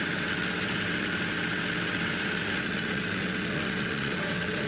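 A small boat's engine running steadily under way: an even low drone with a broad hiss over it.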